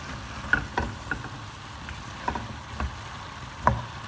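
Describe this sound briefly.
Diced cabbage and lamb sizzling in a granite-coated pan while being stirred, the spatula scraping and knocking against the pan at irregular intervals. This is the quick sauté (sar-taft) that the cabbage gets with the meat.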